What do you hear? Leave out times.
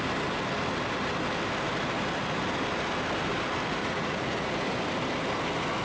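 Helicopter engine and main rotor running steadily in flight, heard from inside the cabin as an even, unbroken drone with a faint steady high tone.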